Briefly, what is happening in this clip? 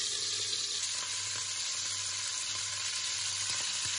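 Meat sizzling as it browns in hot oil in a pan.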